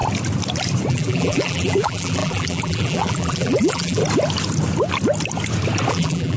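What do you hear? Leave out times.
Underwater bubbling: many short rising bubble blips over a low steady rumble.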